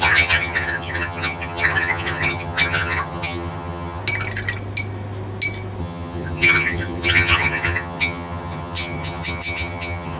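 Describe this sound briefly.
Paintbrush swished in a clear jar of rinse water, with watery swirling and splashing and sharp clinks as the brush knocks against the jar.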